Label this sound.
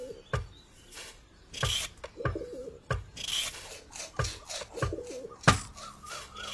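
pigeon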